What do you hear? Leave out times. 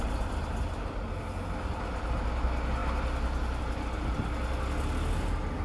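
Heavy diesel engine of earthmoving machinery running steadily, its pitch shifting a few times under changing load.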